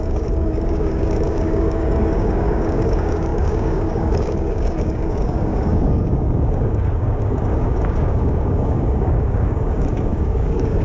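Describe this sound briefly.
Steady rush and rumble of wind buffeting an action camera's microphone while riding an e-bike.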